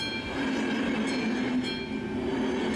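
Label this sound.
crossing bell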